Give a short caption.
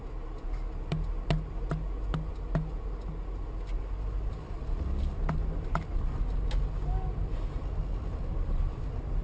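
Steady vehicle engine and road rumble.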